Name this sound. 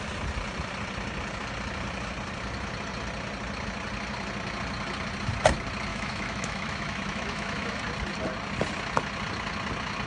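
fire engine siren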